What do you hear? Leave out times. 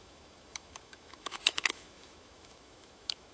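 Rifle cartridges being handled and pressed into a magazine.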